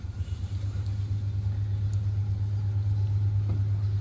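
A steady low rumble of a motor vehicle nearby, growing slightly louder over the few seconds.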